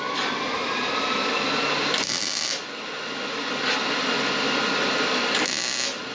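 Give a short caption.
MIG welder tacking a sheet-metal body panel.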